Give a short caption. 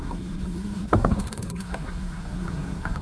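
Water sloshing against a plastic kayak hull, with scattered small knocks and clicks of fishing gear and a steady low hum.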